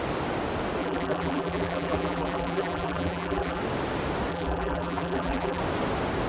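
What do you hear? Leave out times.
Steady, unbroken rushing of water, even in level throughout.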